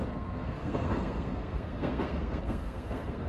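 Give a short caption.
Electric passenger train heard from its cab as it pulls out of a station and runs over the station throat, with a continuous running rumble.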